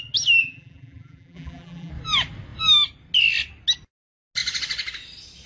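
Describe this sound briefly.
Common myna calling. It gives bursts of rapid repeated clicking notes and short whistled chirps.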